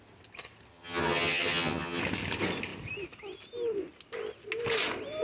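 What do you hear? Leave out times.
Pigeons cooing repeatedly in short, arching calls while crowding around to feed.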